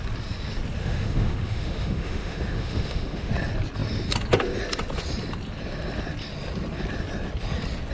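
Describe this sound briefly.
Wind noise on the microphone of a camera riding on a mountain bike, over steady rolling trail noise, with three sharp knocks from bumps.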